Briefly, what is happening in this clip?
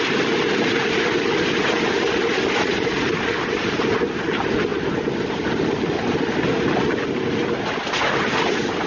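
A car driving over a rough, wet dirt road: a steady rumble of tyres and engine, with scattered knocks and rattles from the bumpy surface.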